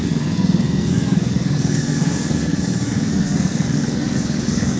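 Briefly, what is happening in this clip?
Petrol push lawn mower engine running steadily.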